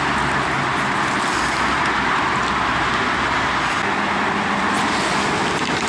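Steady rushing outdoor background noise, with a few light clicks about six seconds in.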